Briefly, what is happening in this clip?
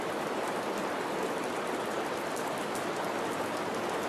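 Steady rain falling on wet ground and puddled pine needles, an even hiss dotted with many separate drops ticking and splashing.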